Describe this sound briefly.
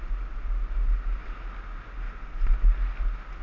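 Wind buffeting the microphone of a camera riding on a mountain bike descending at speed, over a steady hiss of tyres rolling on the dirt trail and occasional light rattles.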